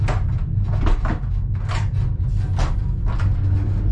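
Clicks and knocks of a train toilet door, its latch and lever handle being worked as it is opened, over the steady low rumble of the moving ÖBB Nightjet train.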